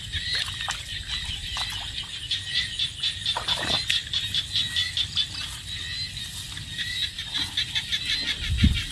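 A steady chorus of small calling animals in a rice field, rapid high chirps repeating many times a second without a break, over a low rumble. A single low thump comes about eight and a half seconds in.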